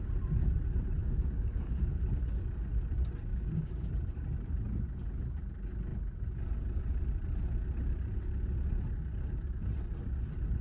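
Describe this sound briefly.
Car driving slowly along a dirt and gravel track, heard from inside the cabin: a steady low rumble of engine and tyres.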